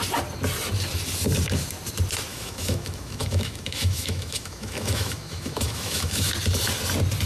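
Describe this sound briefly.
A sheet of A4 paper being folded and pressed into creases by hand on a tabletop: soft rustles, scattered taps and light thuds.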